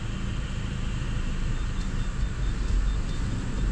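Car engine running at low speed, heard from inside the cabin as a steady low rumble that gets a little heavier about two seconds in. A faint, regular high beeping starts partway through.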